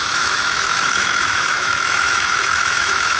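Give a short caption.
Small geared electric motor of a model tractor running steadily under load, a steady gear whine over a hiss.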